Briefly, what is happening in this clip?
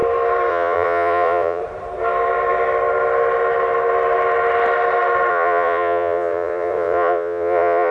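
Steam whistle of Durango & Silverton K-36 locomotive #481, a chord of several notes sounded at once, blown in long blasts.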